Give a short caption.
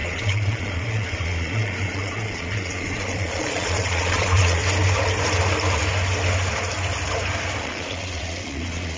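A 250L vacuum emulsifying mixer's machinery running: a steady watery rushing over a low motor hum, swelling and easing several times.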